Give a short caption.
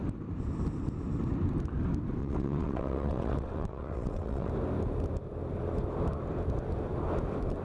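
Heavy wind noise rushing over the microphone while riding a BMW R1100RS motorcycle, with the bike's flat-twin boxer engine running steadily underneath.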